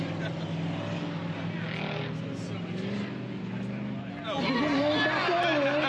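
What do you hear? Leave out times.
Off-road race vehicles' engines running on the dirt course, several at once, their pitch rising and falling as they rev and back off.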